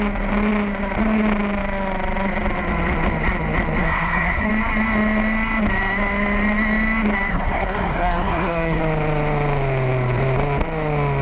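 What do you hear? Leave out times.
125 cc two-stroke engine of a KZ2 gearbox kart, heard from on board, running hard and revving up and down over and over.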